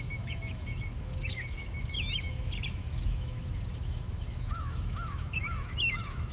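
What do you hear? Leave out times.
Nature ambience: a steady, evenly pulsing insect chorus with many short bird chirps over it and a low steady rumble underneath.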